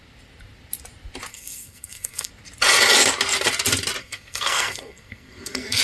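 Handling noise from hands working with small jewellery items: a few light clicks, then a burst of crinkling and rustling about two and a half seconds in, with shorter rustles near the end.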